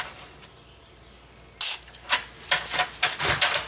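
A short hiss of Tri-Flow aerosol lubricant sprayed through its straw into a sticking door latch, about two seconds in. It is followed by a run of light metallic clicks and a soft thump as the latch hardware is handled and wiped.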